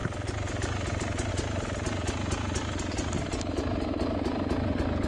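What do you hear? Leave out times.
Off-road dirt bike engine running at low revs.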